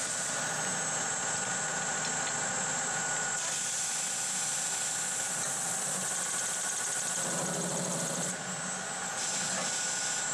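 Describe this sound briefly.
JF Berns Servo Auto Champ chamfering machine running with a steady motor whine while it chamfers an aluminum hex bar.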